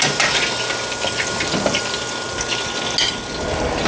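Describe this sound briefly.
Hot seared steaks sizzling as they are lifted out of an air fryer oven with metal tongs, with a dozen or so sharp clicks and clinks of the tongs against the oven rack and the plate.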